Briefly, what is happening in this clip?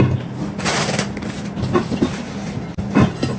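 Metal dome dish cover and plates knocking and clattering on a wooden table as the cover is set over a plate.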